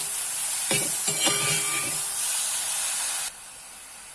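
Grated gooseberry and tempering sizzling in ghee in a metal pan while a steel spoon stirs in chilli powder and turmeric, scraping against the pan several times in the first couple of seconds. The sizzle cuts off abruptly about three and a half seconds in.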